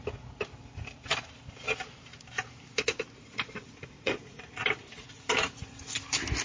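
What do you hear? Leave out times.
Scattered clicks and knocks of hard plastic and metal parts being handled as a pull-start housing is moved about and lined up on a small diesel engine.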